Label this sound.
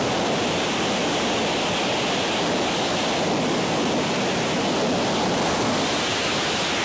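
wind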